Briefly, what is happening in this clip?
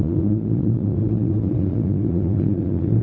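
A car driving along: a steady low rumble of engine and tyre noise that does not change.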